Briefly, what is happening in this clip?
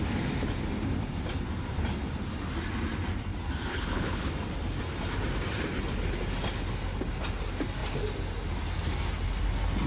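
Freight train rolling past close by, its car wheels clattering and knocking on the rails.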